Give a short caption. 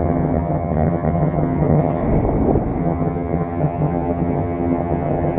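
Steady wind rush on the camera microphone and tyre rumble from a BMX bike rolling over asphalt.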